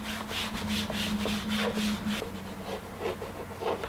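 A cloth towel rubbing back and forth across a chalkboard in quick, even strokes, wiping it clean. Near the end come a few short scratches of chalk writing on the board.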